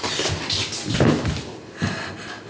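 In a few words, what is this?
door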